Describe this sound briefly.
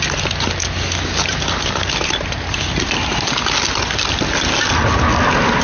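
Rummaging through a zippered fabric backpack for pliers: fabric rustling, with small items knocking and clicking irregularly throughout.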